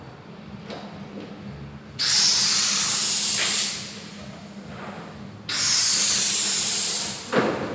Sevilla, Provinz Sevilla, Spanien - Sevilla - Teatro Alameda - balloon filling
At the foyer ofv the Teatro de Alameda. The sound of balloons being filled with helium gas.
international city sounds - topographic field recordings and social ambiences
Sevilla, Spain, 9 October